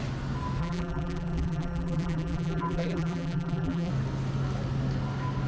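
Supermarket background sound: a steady low hum with a short voice about two and a half seconds in, and three short faint beeps spread across the moment.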